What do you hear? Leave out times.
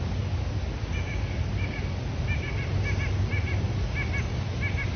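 Birds calling in woodland: many short calls repeated in quick runs, with scattered brief high chirps, over a steady low rumble.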